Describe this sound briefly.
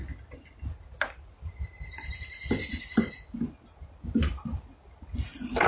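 Ratchet strap on a beehive being worked loose: scattered light clicks and knocks.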